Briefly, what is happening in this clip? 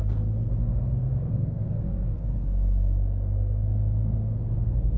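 Scania P410 truck's diesel engine heard from inside the cab while driving.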